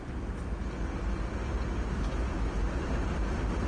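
Airbus A320 cabin noise in cruise flight: a steady rushing sound, heaviest in the low end.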